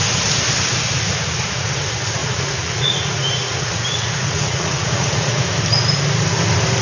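Heavy rain pouring down, a steady dense rushing noise.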